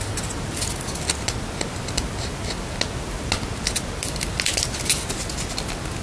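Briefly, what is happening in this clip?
Small desk objects handled close to the microphone. Scattered light taps and clicks come first.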